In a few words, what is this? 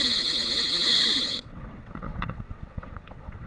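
buzz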